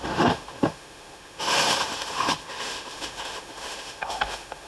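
Clear plastic wrapping crinkling and a cardboard box rustling as hands handle a plush toy packed inside. Two sharp knocks come in the first second, then a longer stretch of crinkling and scattered small crackles.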